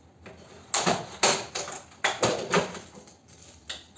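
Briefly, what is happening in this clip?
Irregular clicks, knocks and rattles of metal and plastic as a split air conditioner's indoor unit is dismantled and its finned evaporator coil is worked loose and lifted from the housing.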